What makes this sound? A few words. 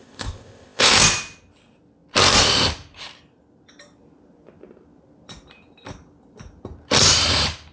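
impact driver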